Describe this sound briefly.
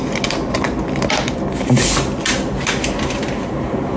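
Wrappers and parts of a COVID-19 antigen home test kit being torn open and handled: scattered crinkles and small clicks.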